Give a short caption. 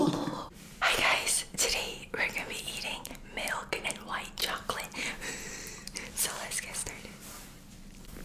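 Close-miked fingernails tapping on the hard chocolate shells of coated marshmallows and treats, with a run of sharp clicks and crackles.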